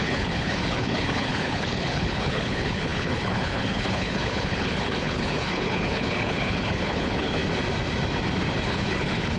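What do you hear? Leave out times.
Coal hopper cars of a long freight train rolling past: a steady rumble and clatter of steel wheels on the rails, with thin high ringing tones over it.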